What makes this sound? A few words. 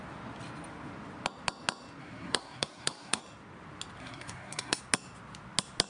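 hammer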